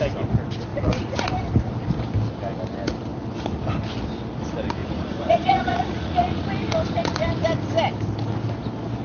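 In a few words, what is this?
pickleball paddle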